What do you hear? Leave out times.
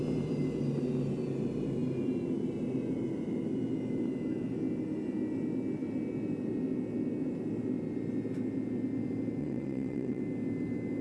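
Cabin noise from the MD-83's rear-mounted Pratt & Whitney JT8D turbofans at taxi thrust: a steady low rumble under a high engine whine.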